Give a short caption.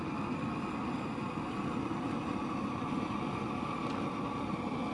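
Hose-fed propane torch burning steadily as its flame chars the surface of a timber beam.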